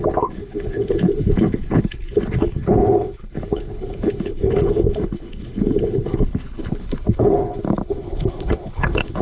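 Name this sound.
water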